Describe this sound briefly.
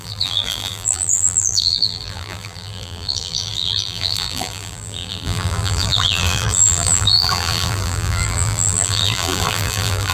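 Wild birds chirping and calling, many short chirps.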